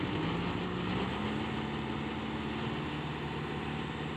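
Kubota MU5501 tractor's four-cylinder diesel engine running steadily while working a cutter machine through straw. Its pitch climbs a little in the first second, then holds.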